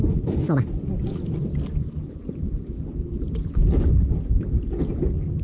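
Inflatable boat out on open water: an uneven low rumble of wind and water around the hull, swelling a little near the middle, with a short spoken word about half a second in.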